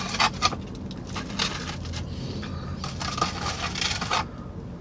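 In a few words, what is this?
food packaging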